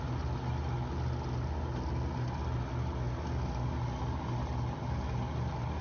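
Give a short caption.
Fishing boat's engine running steadily underway, a constant low drone, with the rush of water from the wake.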